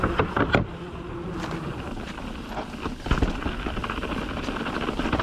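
Mountain bike riding fast down a rocky dirt trail: tyres rolling over dirt and stones with rattles and knocks from the bike, and wind noise on the microphone. A heavier knock comes about three seconds in.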